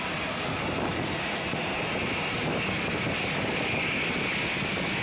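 AirAsia jet airliner's engines running: a steady, dense rushing noise with a high whine that grows stronger about halfway through.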